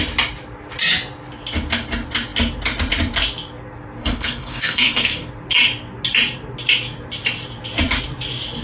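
Pull-chain switches of a 42-inch Menards ceiling fan clicking over and over in quick irregular runs, the chains rattling, over the faint steady hum of the fan motor.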